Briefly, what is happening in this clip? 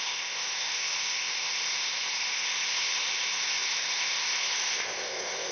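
Challenger MT765B tracked tractor's diesel engine running steadily under load while pulling a three-furrow plough, with a high whine over the engine note. The sound shifts abruptly a few times as the shot changes.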